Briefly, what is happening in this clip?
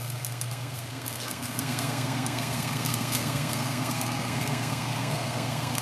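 Steady low hum of a running fan motor, with a few faint clicks over it.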